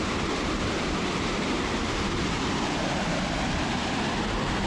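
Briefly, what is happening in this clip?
Steady rushing noise of a large waterfall, Tortum Waterfall's water pouring down its rock face.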